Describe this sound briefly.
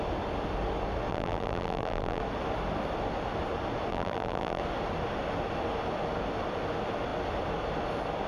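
Steady running noise of a Bombardier T1 subway car heard from inside the car while it travels at speed through the tunnel. The wheels and the car's running gear make an even, loud noise with no stops, squeals or single knocks standing out.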